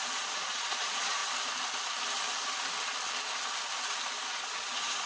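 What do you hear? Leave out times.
Bean sprouts and bell peppers sizzling in oil in a stainless steel frying pan while a wooden spatula stirs and turns them over.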